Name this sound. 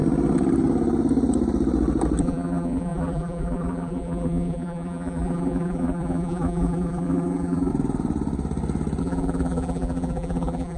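motorcycle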